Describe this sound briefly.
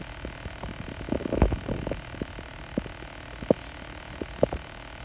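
Handling noise from a hand-held phone moving along the rod: scattered soft low thumps and light clicks over a faint rumble.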